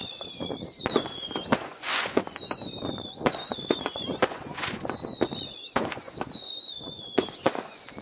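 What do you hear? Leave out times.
Fireworks going off continuously.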